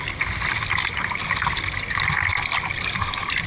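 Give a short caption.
Kayak being paddled across a lake: water splashing and lapping against the hull, with uneven paddle splashes coming and going.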